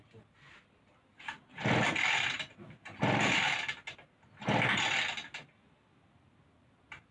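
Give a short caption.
Recoil pull-starter of a small petrol outboard motor being yanked again and again: about eleven hard pulls in groups, each a short rasping crank, with light clicks between. The engine does not catch, which is put down to too little warm-up.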